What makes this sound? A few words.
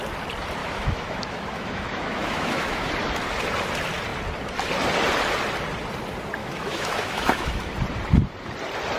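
ocean waves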